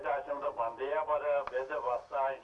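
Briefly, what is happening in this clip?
Speech only: one person talking without a break.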